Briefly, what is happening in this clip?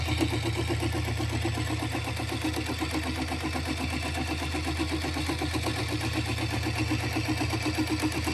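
Dematron CNC programmable sewing machine stitching a grid pattern into nylon webbing: the needle runs fast and steadily over the motor's hum, starting suddenly.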